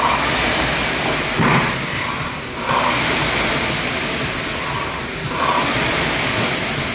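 Air rowing machine's fan flywheel spinning up with each pull, in surges about every two and a half seconds. A sharp thump about one and a half seconds in is the loudest sound.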